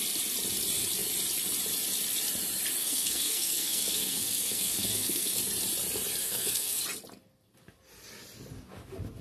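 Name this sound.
water tap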